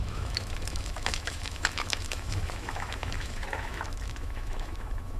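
Outdoor ambience: a low wind rumble with a scatter of small sharp clicks and ticks, thickest in the first half.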